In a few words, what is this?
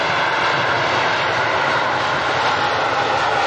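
jet engine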